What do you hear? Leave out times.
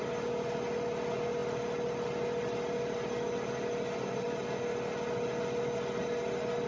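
A horizontal metal-cutting band saw running steadily through a steel beam, heard in two separate takes.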